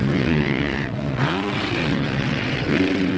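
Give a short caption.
Motocross bikes racing on a dirt track, their engines revving up and down through the corners. At least two bikes are running close together.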